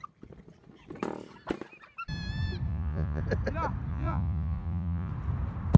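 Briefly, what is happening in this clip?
Voices and scattered knocks.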